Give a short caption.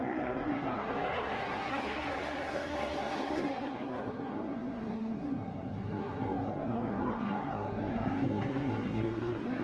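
Japanese auto race motorcycles' 600 cc twin-cylinder engines running hard as they lap an asphalt oval. The engine note rises and falls in pitch again and again as bikes accelerate, corner and pass by.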